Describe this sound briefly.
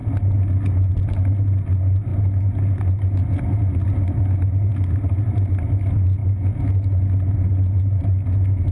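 Steady low rumble of road vibration and wind from a bicycle riding on wet pavement, picked up by a seat-post-mounted GoPro in its housing.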